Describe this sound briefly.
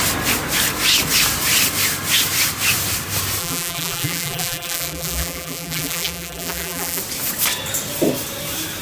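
Hands rubbing and kneading a back and shoulders through a cotton shirt during a massage, a soft, steady scuffing of skin on fabric.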